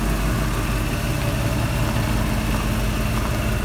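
Lifted 1995 Ford Bronco's engine idling, a steady even hum.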